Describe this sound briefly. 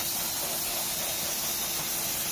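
Ryobi electric pressure washer running steadily, its motor and pump humming under the hiss of a wide 45-degree fan jet of water spraying onto car body panels and a wheel.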